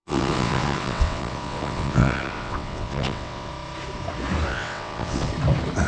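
A boat's engine running steadily with a constant hum, coming in just after a brief moment of silence at the start.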